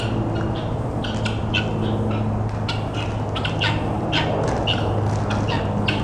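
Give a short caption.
Farmyard poultry calling: many short squawks and chirps, scattered and overlapping, over a low steady hum.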